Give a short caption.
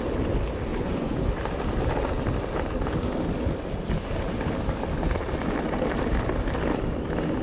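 Wind buffeting the microphone of a handlebar-mounted camera on a moving bicycle, with the rush of tyres rolling over a gravel track.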